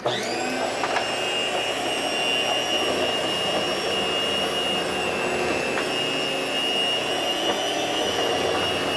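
Ostba electric deli slicer's motor switching on about half a second in, spinning up quickly to a steady whine as its circular blade slices a loaf of bread.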